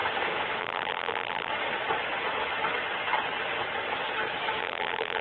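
Steady background hiss with a faint hum, and light, irregular clicks of a fingertip tapping the buttons of a touchscreen graphic LCD.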